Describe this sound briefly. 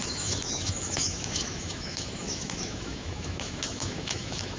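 Wood fire crackling with many sharp, irregular pops and clicks, and a few short bird chirps now and then.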